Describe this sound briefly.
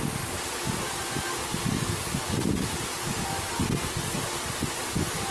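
Yarn strands and hands rustling as the strands are braided, with irregular soft dull bumps over a steady faint hiss.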